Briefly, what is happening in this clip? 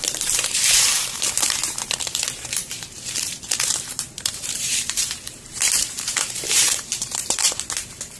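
Small plastic packets of diamond painting stones crinkling and rustling as they are handled, in quick irregular crackles.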